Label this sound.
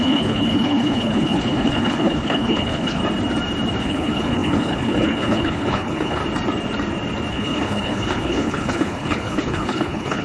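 diesel locomotive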